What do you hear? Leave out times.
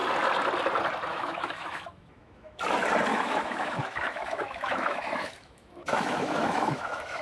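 Water poured from a plastic can into a fish tank, splashing onto the water's surface.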